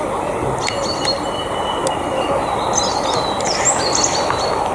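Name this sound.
songbird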